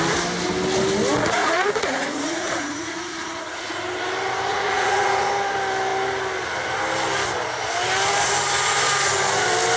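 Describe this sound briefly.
Turbocharged 2JZ straight-six of a Nissan Silvia S14 drift car held at high revs, its pitch rising and falling again and again as the throttle is worked, over the squeal and hiss of spinning rear tyres.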